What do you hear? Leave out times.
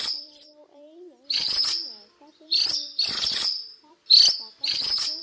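Minivet giving its flock call.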